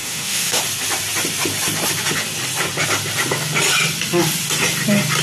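Metal spatula scraping and clinking against an iron kadhai as cooked food is stirred and scooped, as scattered sharp clicks over a steady low hum.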